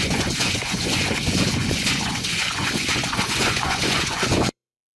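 A bucket scooping and splashing muddy water as it is bailed out of a flooded ditch, with steady sloshing and the slap of thrown water. The sound cuts off abruptly about four and a half seconds in, leaving dead silence.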